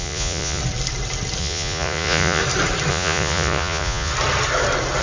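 Water from a garden hose spraying onto a car's windows and door panels, a steady splashing hiss that gets louder about two seconds in, over a steady low rumble.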